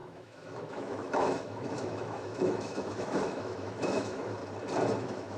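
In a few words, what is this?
washing machine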